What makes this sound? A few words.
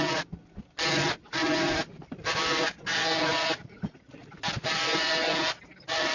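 hand tool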